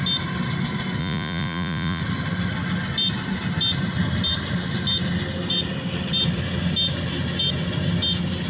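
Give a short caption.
Rice combine harvester running steadily as it cuts through the paddy, a constant low engine hum.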